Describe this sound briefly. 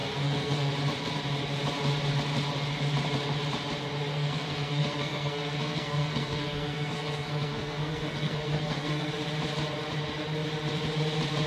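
Container freight train's wagons rolling past at speed: a steady rolling rumble of steel wheels on the rails, carrying a hum of several steady tones.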